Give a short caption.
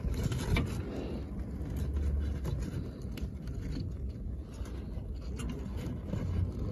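A wood stove being lit: crumpled newspaper and kindling handled in the iron firebox, with rustling, scraping and irregular clicks.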